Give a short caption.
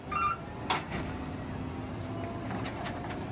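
Concrete mixer truck backing up.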